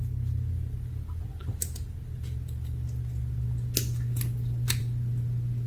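A few faint metallic clicks and taps as a brass Euro-profile lock cylinder and a pinning shoe are handled during reassembly, over a steady low hum.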